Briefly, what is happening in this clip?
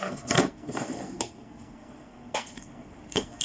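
Small hard plastic toy accessories clicking and clattering against each other as hands pick them up and gather them, mixed with plastic rustling and crinkling. It comes in several bursts with quiet pauses between them.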